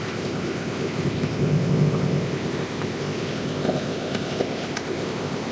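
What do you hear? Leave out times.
Car engine and road noise heard from inside the cabin while driving, with a steady hum.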